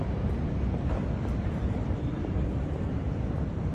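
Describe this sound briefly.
A tram running past on a wet city street, its rail noise blended into steady traffic and street noise.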